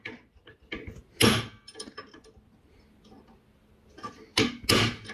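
Hammer tapping a steel punch against a link of antique flat steel conveyor chain clamped in a bench vise, driving the link apart. There are sharp metallic blows, one about one and a half seconds in and two close together near the end, with light clicks of metal between.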